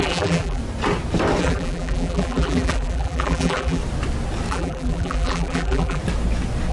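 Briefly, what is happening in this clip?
Paper and card being handled and pressed together: light rustling and small sharp clicks and taps.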